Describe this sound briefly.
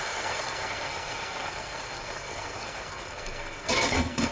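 Chicken, rice and vegetables in a steel pan on high heat, sizzling steadily.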